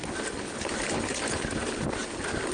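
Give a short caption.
Mountain bike riding fast down a dirt forest trail: wind buffeting the microphone, tyres rolling over dirt, and the bike rattling and knocking over bumps throughout.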